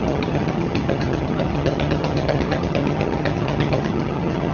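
Spice jar of cloves being tapped and shaken out over a stainless steel mixing bowl: a long run of quick, light, irregular clicks.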